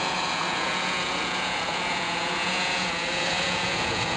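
Large eight-rotor RC octocopter in flight, its motors and propellers making a steady whir with a low hum.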